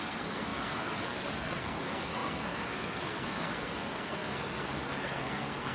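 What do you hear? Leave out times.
Steady outdoor ambience: a constant high-pitched insect trill over a hiss, with a faint low hum and brief faint distant voices.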